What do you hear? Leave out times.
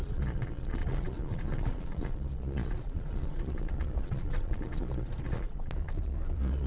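Small 4x4's engine running as it drives over a rough, rocky track, with repeated knocks and crunches of tyres and suspension on stones.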